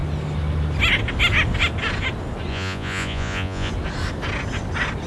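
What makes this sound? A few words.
woodpecker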